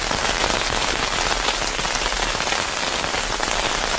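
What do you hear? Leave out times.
Heavy rain falling steadily.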